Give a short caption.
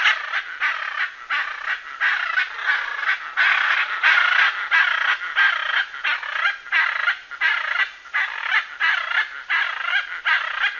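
Macaws squawking.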